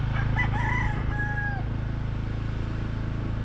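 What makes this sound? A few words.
rooster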